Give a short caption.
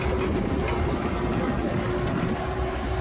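Excavator's diesel engine running steadily at working load, a continuous drone. Four sharp clanks are spread through, one of them ringing briefly.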